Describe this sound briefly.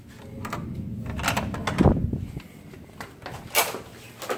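Clicks and knocks from a hotel room door being worked at its handle and latch.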